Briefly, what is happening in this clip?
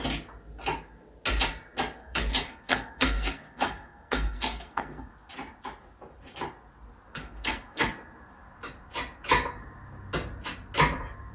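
Shop press being worked in short strokes, its ram pushing a pressed-in sleeve through an old shift-linkage casting.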